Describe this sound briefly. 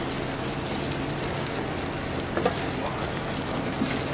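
Milk poured into a hot butter-and-flour roux in a steel pot.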